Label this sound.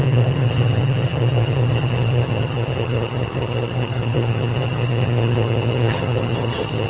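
hum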